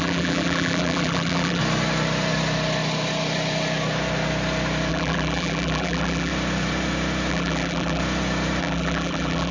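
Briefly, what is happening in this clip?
Honda gas engine driving a Comet pump on a soft wash skid, running steadily.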